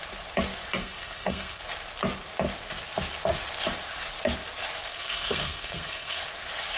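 Rice and diced beef stir-frying in a pan over high heat: a steady sizzle, with irregular taps and scrapes of a wooden spatula against the pan as the rice is tossed.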